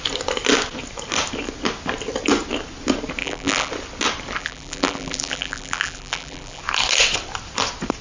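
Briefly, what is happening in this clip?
Close-miked biting and chewing of a chocolate-coated ice cream bar: the hard chocolate shell cracks and crackles with each bite, with chewing in between. Several louder clusters of cracking stand out among the steady small crackles.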